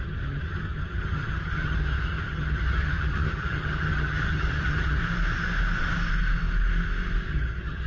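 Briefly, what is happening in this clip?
Honda CRF70 pit bike's small air-cooled four-stroke single revving up and down as it accelerates and backs off along the track, with heavy low thumps and rumble from wind on the microphone.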